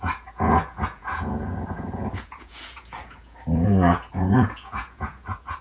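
Standard poodle growling in play: a string of short, low growls, with a longer drawn-out growl about a second in and another cluster near the middle.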